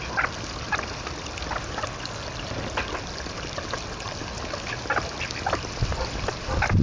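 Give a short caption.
Ducks quacking in short, scattered calls.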